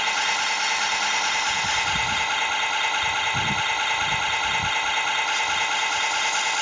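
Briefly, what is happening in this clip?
Radio-controlled model excavator running with a steady, even-pitched mechanical drone.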